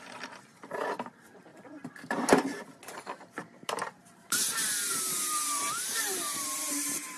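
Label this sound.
power tools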